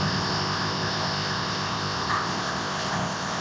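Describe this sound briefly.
Diesel engine of a Hyundai crawler excavator running steadily.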